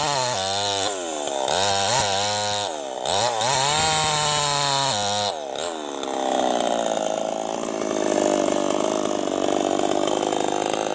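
New West 588 two-stroke chainsaw cutting a felled teak log, the engine revving up and down repeatedly in the first half, then running at a steadier pitch for several seconds before rising again near the end.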